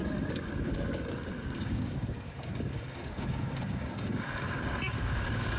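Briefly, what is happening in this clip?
Steady rumble of wind and road noise while riding a rickshaw.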